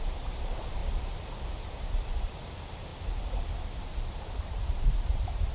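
A steady, high-pitched insect chorus over a low rumble.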